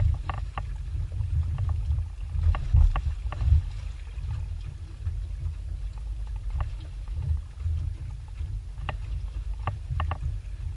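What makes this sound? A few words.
wind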